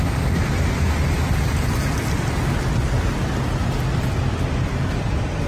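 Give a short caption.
Steady rumble of city street traffic.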